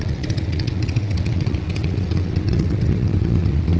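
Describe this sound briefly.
A car engine running steadily with a low, dense exhaust note.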